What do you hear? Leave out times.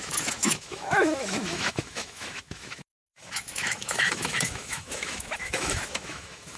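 Dogs scrambling and sniffing among driftwood logs: rustling and light knocks on wood and debris.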